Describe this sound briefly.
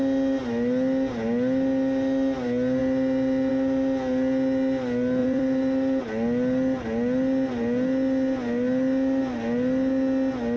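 Mountain snowmobile engine held at a steady high pitch under throttle in deep snow.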